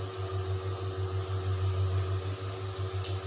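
A steady low mechanical hum, with a couple of faint light scrapes or ticks about two and a half seconds in.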